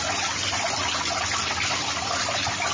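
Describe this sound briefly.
Small decorative garden fountain, water pouring steadily from a tier into a stone basin and splashing.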